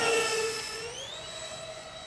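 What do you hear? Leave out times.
The twin 70 mm electric ducted fans of an RC Boeing 737 MAX 8 model whine as it flies past.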